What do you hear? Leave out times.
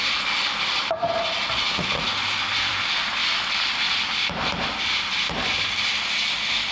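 Chive and egg pancake batter sizzling in a frying pan: a steady hiss with a few sharp knocks of a utensil against the pan.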